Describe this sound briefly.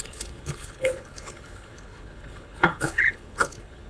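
Close-miked eating sounds: wet chewing and mouth smacks as a person eats rice mixed with paneer masala by hand. Short clicks come irregularly, with a couple of longer, louder smacks.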